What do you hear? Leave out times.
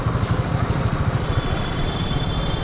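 Motorcycle engine running at low speed in dense street traffic, with short horn toots from other vehicles sounding again and again.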